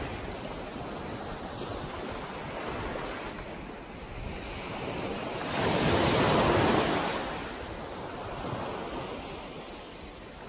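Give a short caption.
Small ocean waves breaking and washing up a sandy beach.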